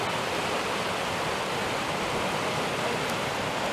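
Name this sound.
stream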